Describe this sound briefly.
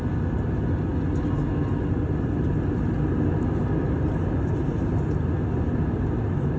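Steady cabin noise inside an Airbus A321 on descent: the even hum of the jet engines and rushing airflow, with a faint steady tone over it.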